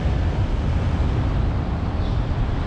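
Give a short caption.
Steady wind noise buffeting the microphone of a camera on a moving car, over a heavy low rumble of the car driving along the road.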